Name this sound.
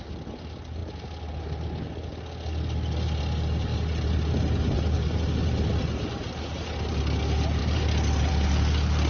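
tank engine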